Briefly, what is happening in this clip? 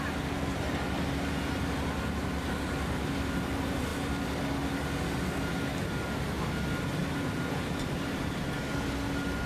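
Heavy diesel engine of earthmoving machinery running steadily: a loud, continuous drone with a constant tone on top.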